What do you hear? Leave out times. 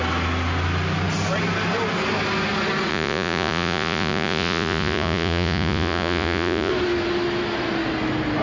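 A heavy road vehicle's engine running close by.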